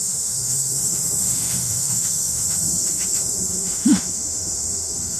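Steady high-pitched chirring of insects, with a brief hum of a man's voice, rising slightly in pitch, about three and a half seconds in.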